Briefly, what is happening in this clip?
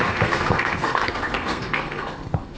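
Audience applauding.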